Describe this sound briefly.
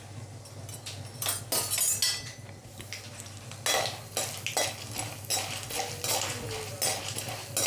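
Steel ladle stirring peanuts and dal frying in coconut oil in a metal kadai, with repeated clinks and scrapes against the pan over a low sizzle.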